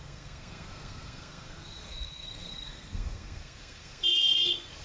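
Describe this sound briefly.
Single-cylinder motorcycle engine running at low speed in traffic, with road noise.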